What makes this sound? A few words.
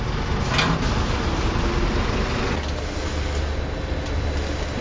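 street ambience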